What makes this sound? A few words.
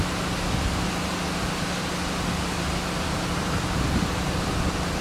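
vehicle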